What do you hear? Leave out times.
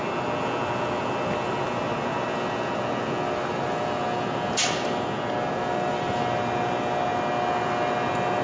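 NJ Transit ALP-46 electric locomotive standing with its cooling blowers and electrical equipment running.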